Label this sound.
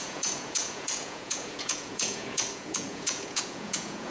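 clicking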